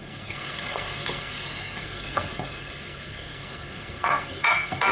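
Shrimp going into a hot frying pan of vegetables and sizzling, the hiss swelling as they land, with a slotted spatula stirring them through. A few sharp clinks near the end.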